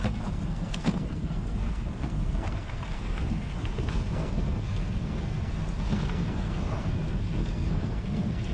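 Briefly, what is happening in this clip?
A gravel bike rolling over cobblestones, heard as a steady low rumble from tyres and frame with wind buffeting the action camera's microphone.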